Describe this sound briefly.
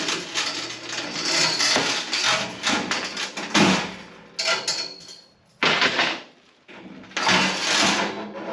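Plastic packing wrap crinkling and rustling, with knocks and clanks of the steel mesh side panel being fitted into the forklift safety cage's frame.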